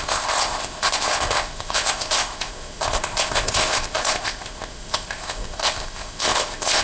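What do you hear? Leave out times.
YJ Guanlong 3x3 speed cube being turned by hand: a run of quick, irregular plastic clicks and clacks as the layers snap round. The cube is new and unlubricated, so it turns very dry and tight.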